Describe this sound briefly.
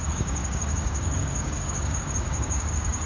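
Insects trilling: one high, steady, rapidly pulsing trill that does not change, over a faint low rumble.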